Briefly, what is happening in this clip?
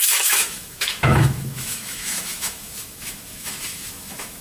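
Paper towel rubbing and wiping across a glass 3D-printer bed, scrubbing off old glue-stick residue.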